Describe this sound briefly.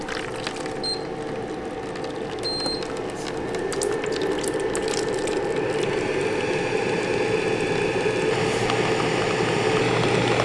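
Automatic ramen cooker at work.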